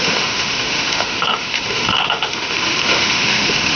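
A large brush pile of tree prunings catching alight and burning: a steady crackling hiss with a few sharper, louder pops about one and a half and two seconds in.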